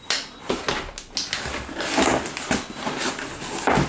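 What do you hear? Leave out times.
A cardboard parcel being opened by hand: packing tape slit and torn, flaps pulled open, and paper packing rustled and crumpled as it is lifted out, in irregular crackling bursts.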